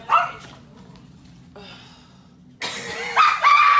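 A dog barking: a couple of short barks at the start, then a louder, drawn-out high cry near the end.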